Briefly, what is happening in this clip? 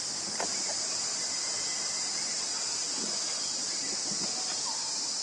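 Steady, high-pitched drone of insects such as cicadas or crickets.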